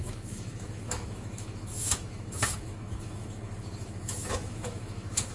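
Handling noise as an unboxed item is taken out and turned over in the hands: scattered light clicks and knocks, with a few brief rustles of packaging.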